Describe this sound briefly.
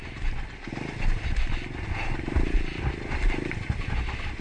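Motorcycle engine running at low throttle, a faint steady hum under heavy low rumble and irregular knocks on the microphone.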